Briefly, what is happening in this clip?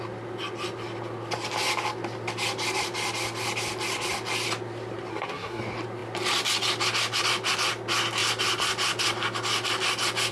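Bamboo box edges being hand-sanded with a piece of 400-grit sandpaper to take off the roughness left by the saw cut.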